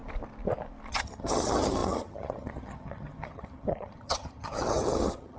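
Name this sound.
slurping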